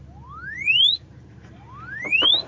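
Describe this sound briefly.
Repeated rising tone sweeps played through a small piezo contact transducer used as a tiny speaker against a toy echo microphone.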